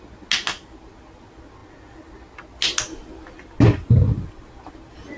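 Handling noise from a circuit board on an aluminium heat-sink bar: two quick sharp clicks, another pair about two seconds later, then a duller knock with a short low rumble.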